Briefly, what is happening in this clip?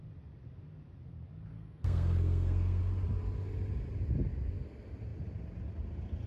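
A faint low background hum.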